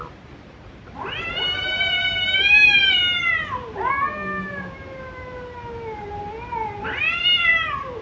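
Cats caterwauling in a face-off: drawn-out, wavering yowls that rise and fall in pitch. The loudest wail swells about two and a half seconds in, then a lower, longer one follows, and a short sharp yowl comes near the end.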